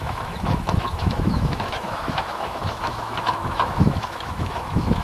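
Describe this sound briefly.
Horse's hooves clip-clopping steadily on a dirt track as it pulls a two-wheeled cart.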